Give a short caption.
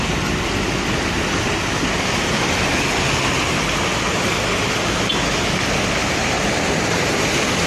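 Cars and a van driving slowly through a flooded road, their tyres pushing through the water with a steady rushing splash and a low engine hum underneath.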